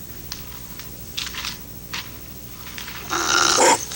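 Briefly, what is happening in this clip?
A paca calling in its burrow.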